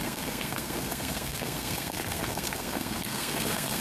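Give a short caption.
Battered banana fritters deep-frying in hot oil in a pan.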